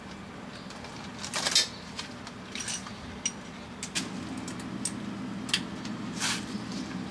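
Metal tools and small parts clinking and knocking as they are handled, about half a dozen separate clinks, the loudest about one and a half seconds in. A steady low hum underneath grows louder about halfway through.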